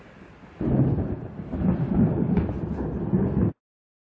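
Loud low rumble of thunder that starts suddenly about a second in and rolls on, swelling and fading. It cuts off abruptly near the end.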